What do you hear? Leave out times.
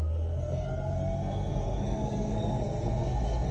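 Airbus AStar helicopter's turbine engine spooling up.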